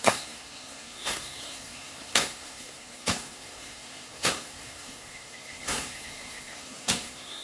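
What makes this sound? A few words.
blade cutting grass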